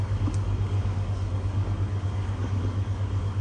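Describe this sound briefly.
Steady low hum of a shop's background noise, even throughout, with a few faint clicks.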